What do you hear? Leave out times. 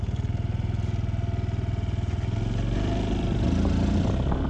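Two short high beeps.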